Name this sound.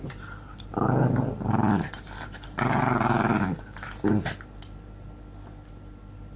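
dog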